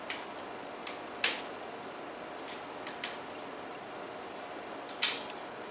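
Sharp clicks and taps of small computer parts being handled and fitted while a drive is mounted in a PC case: about nine separate clicks, unevenly spaced, the loudest a little after four and a half seconds in.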